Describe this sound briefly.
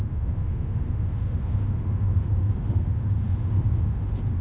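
Car driving on city streets, heard from inside the cabin.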